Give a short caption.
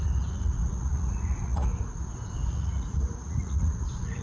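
Pond-edge ambience: a low rumble with water lapping and occasional light knocks, small birds chirping faintly, and a faint steady high whine.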